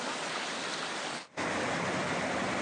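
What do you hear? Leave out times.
River water rushing steadily over a bamboo-slat fish trap and a net.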